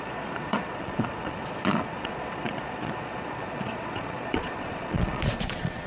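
Handling noise from a 1:18 CMC die-cast metal model of a Ferrari 250 GT SWB: small clicks and taps as the opening trunk lid is pressed shut and the model is picked up and moved. There is one sharper knock a little before four and a half seconds in, and a few softer knocks near the end.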